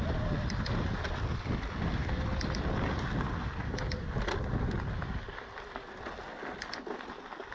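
Wind rushing over the microphone of a mountain bike rolling over a gravel trail, with tyre crunch and scattered sharp clicks. The wind noise drops off about five seconds in, leaving the quieter crunch of tyres on gravel.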